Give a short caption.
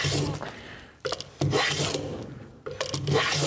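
Compass plane taking shavings along the curved edge of a wooden chair leg.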